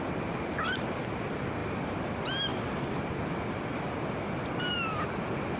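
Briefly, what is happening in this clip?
Young kittens mewing.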